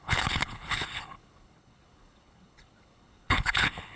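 Knocks and scrapes against a plastic kayak hull, in two short clusters with sharp clicks: one near the start and one near the end.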